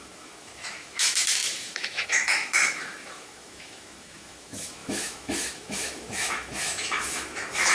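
Orange tabby cat scratching with its paws at the door and laminate floor in short scraping strokes: a quick flurry about a second in, then a steady run of strokes, two or three a second, in the second half. It is the burying motion a cat makes over food it refuses.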